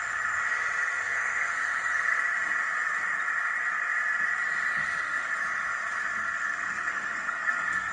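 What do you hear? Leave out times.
Model train running on its track: a steady whir from the locomotive's electric motor and the wheels rolling on the rails.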